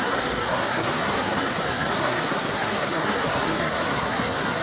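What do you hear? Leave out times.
Steady loud rushing of floodwater across a street, with a car wading through it and pushing a wave of water.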